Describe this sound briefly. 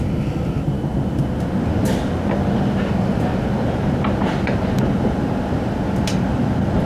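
Shinkansen train sound: a steady low rumble with a faint hum, broken by scattered clicks and a few louder knocks.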